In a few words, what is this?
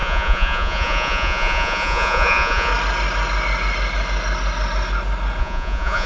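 RC car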